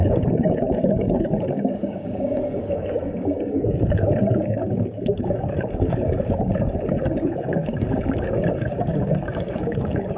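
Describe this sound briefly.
Muffled underwater rushing and bubbling from scuba divers' exhaled regulator bubbles, heard through an underwater camera housing. The noise is loud, steady and dull, with little treble.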